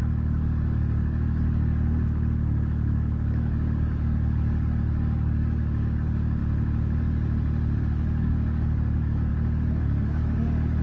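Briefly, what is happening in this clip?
Snowmobile engine running.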